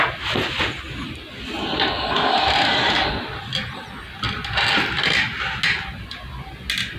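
Handling noises as a large speaker driver is moved and set down on a cloth: a string of light knocks and clicks, with a stretch of rustling about one and a half to three and a half seconds in.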